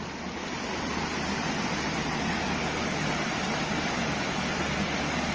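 Steady rush of water spilling over a low concrete weir into a shallow channel, with a faint low hum beneath it.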